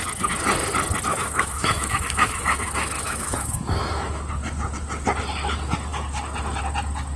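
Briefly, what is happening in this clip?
Central Asian Shepherd dogs (Alabai) panting faintly, open-mouthed after running and playing.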